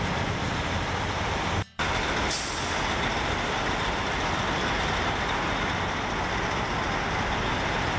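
Semi truck diesel engine idling with a steady low rumble. About two and a half seconds in there is a short hiss of compressed air, like an air brake releasing. Just before it, the sound drops out for a moment.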